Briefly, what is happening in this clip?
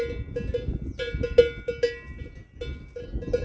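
Wind buffeting the microphone.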